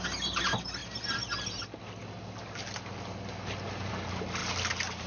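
Sailing ship under way at sea: wind and water noise over a steady low drone, with a few sharp knocks or flaps from the ship. The drone drops away near the end.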